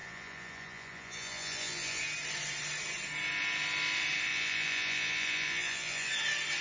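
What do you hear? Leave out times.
Table saw running steadily.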